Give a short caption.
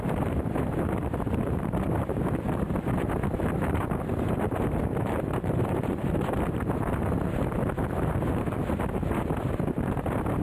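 Loud, steady rush of wind buffeting the microphone over the running noise of a moving vehicle, unbroken throughout.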